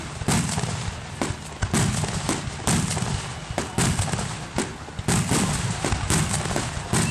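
Aerial firework shells bursting in quick succession, a sharp bang about once a second with some closer together, over continuous crackling.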